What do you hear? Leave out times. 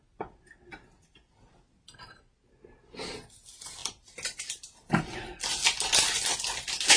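Foil pack of baseball cards being torn open.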